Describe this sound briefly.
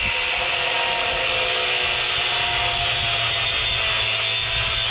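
DeWalt angle grinder with a cutoff wheel cutting through 1½-inch aluminum pipe, the motor running steadily under load with a grinding hiss.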